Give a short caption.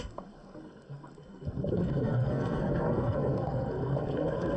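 Scuba diver breathing through a regulator.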